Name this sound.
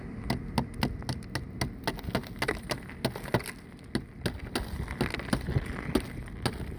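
sleet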